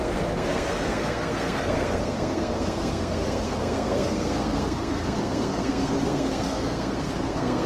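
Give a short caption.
Drilling rig machinery running loud and steady while spudding in a well, with the drill pipe turning in the rotary table.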